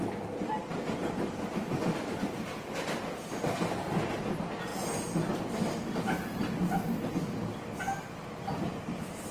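Running noise inside an electric commuter train car: a steady rumble with rail-joint clatter and a few brief, high wheel squeals around the middle and near the end.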